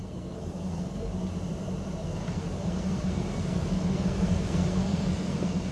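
Steam locomotive sound: a steady low rumble with a faint hiss, growing gradually louder over the first few seconds.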